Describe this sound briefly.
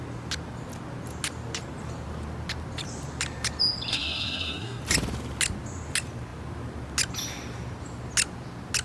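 Downy woodpeckers calling.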